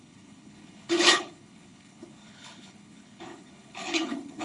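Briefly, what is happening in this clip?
Handling noise: a few short, crackly rustles and scrapes as crocheted scrubbers and a plastic bag are handled.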